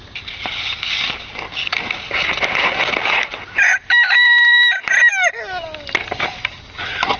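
A rooster crows once about three and a half seconds in, a held call that falls away in pitch at the end. Chickens cluck and scratch before and after it.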